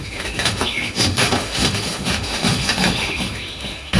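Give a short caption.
A long metal rod scraping and knocking at the old plaster of a concrete ceiling, chipping it off.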